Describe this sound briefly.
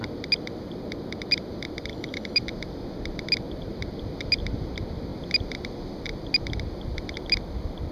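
GQ GMC-300E Geiger counter ticking on the sand.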